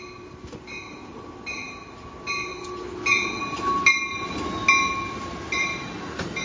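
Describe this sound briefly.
Amtrak passenger train pulling into the station.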